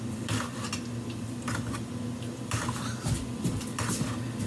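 A spoon clicking lightly against a baking pan about half a dozen times at uneven intervals while chicken is basted with its pan juices.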